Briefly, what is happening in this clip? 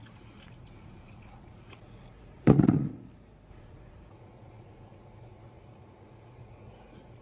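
Gnawing and chewing braised pork bone meat: small wet clicks and smacks of biting.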